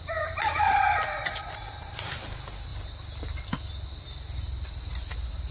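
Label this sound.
rooster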